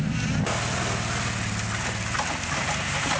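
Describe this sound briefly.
Jeep CJ-7 engine revving hard under load as it climbs a steep snowy slope, pitch rising and falling repeatedly, with a dense rushing noise of tyres churning through snow and dirt.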